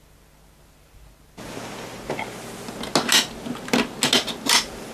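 Silence at first, then faint room hiss and a quick run of about six sharp clicks from a computer mouse at a desk.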